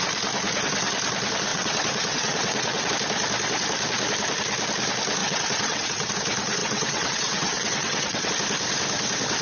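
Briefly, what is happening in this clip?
Homemade wooden threshing machine running, its electric-motor-driven cylinder spinning rubber-mat flails with a loud, rapid, steady rattle as grain heads are threshed.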